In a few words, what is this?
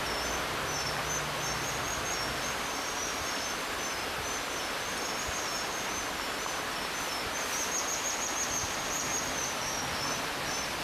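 dipper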